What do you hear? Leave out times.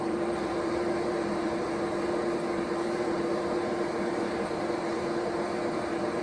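A steady hum with one strong constant tone and a few fainter ones over an even hiss, unchanging throughout: the running background noise of an electrical appliance or fan in a small room.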